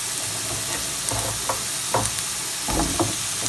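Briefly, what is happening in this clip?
Oil sizzling steadily in a non-stick frying pan around freshly added sweet potato sticks, with a few sharp knocks in the pan.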